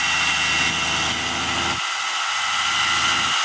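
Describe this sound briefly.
Peterbilt 357 6x6 water truck's diesel engine pulling away.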